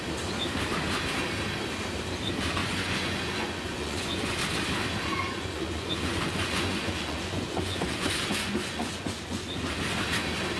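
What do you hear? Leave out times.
Freight train of covered hopper cars rolling past close by.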